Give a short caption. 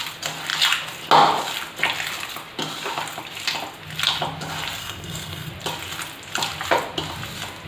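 A hand squeezing and mixing minced mutton with spices in a bowl: irregular squishing and scraping strokes.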